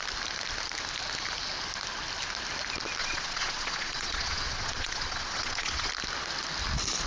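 Outdoor ambience: a steady hiss with many scattered sharp ticks and crackles, and a brief low rumble about seven seconds in.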